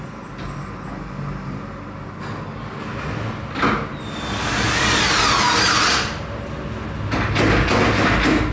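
Wooden door being handled and moved: a sharp click about three and a half seconds in, a swelling rubbing noise lasting about two seconds that stops abruptly, then a quick run of several knocks near the end.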